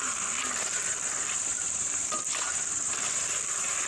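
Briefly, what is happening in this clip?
Steady high-pitched chorus of crickets and other night insects.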